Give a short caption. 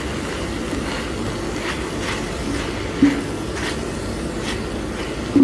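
Wooden spatula knocking and scraping against a pan while stirring minced chicken: a handful of short, irregular knocks.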